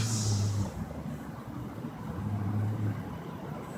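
Motor and propeller of a radio-controlled Beaver floatplane model taxiing on the water. It is throttled in two short bursts: the first stops about a second in and the second comes at about two and a half seconds. A brief hiss sounds at the start. The bursts of power go with attempts at a left turn that the weak water rudder cannot manage.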